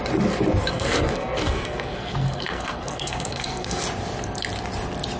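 Eating yogurt with granola: a spoon scraping and tapping a ceramic bowl in scattered short clicks, with chewing.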